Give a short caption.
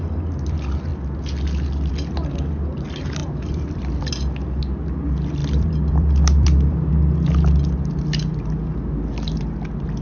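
Hands squeezing and kneading clear slime packed with small foam beads: the beads crunch and crackle in many scattered sharp clicks, with squishing.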